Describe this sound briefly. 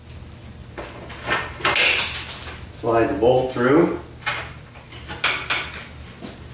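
Wooden frame pieces of a knock-down stand knocking and clicking as they are swung up and fitted together.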